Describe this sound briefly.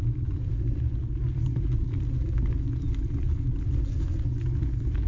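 Mountain bike riding on dirt singletrack: a steady low rumble of wind on the microphone and knobby tyres rolling over the trail, with occasional light clicks and rattles from the bike.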